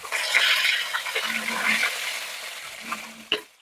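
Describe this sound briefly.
Marinated fish pieces slid one at a time into hot oil in a kadai.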